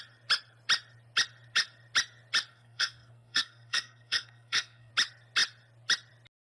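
A short, high squeak repeated evenly about two and a half times a second, sixteen in all, over a low steady hum. The squeaks and hum stop abruptly near the end.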